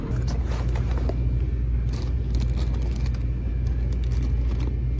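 Steady low rumble of a moving vehicle, with scattered light clicks and rattles.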